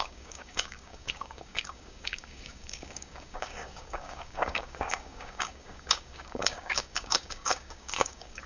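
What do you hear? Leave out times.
A person chewing mouthfuls of rice and curry eaten by hand, close to the microphone, with a dense, irregular run of sharp wet mouth clicks and smacks throughout.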